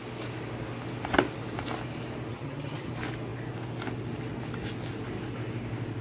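Slime being kneaded and stretched by hand, making faint scattered clicks and pops, the loudest about a second in, over a steady low hum.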